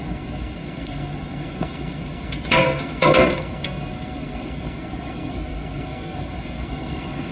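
Aluminium tubes of a small tube-frame robot knocking against something hard twice, about half a second apart roughly two and a half seconds in, each knock with a short metallic ring, over a steady low room hum.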